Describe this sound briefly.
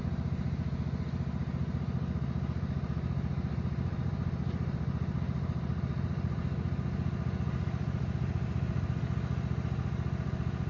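Billy Goat trailer-mounted leaf loader's engine and fan running steadily with the hose not yet picking up leaves, a constant even drone.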